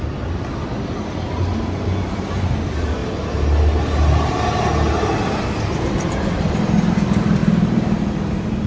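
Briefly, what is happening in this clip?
Street traffic.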